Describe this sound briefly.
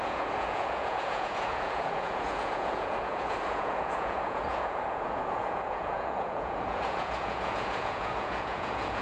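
Chicago subway train running through a tunnel: a steady noise of wheels on rail and the moving car, with a few faint knocks, heard from inside the car.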